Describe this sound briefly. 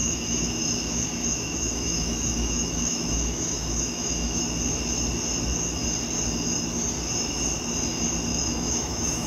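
Night insects calling steadily: a cricket chorus with a high, fast, evenly pulsing trill over lower steady calls, above a low steady background hum.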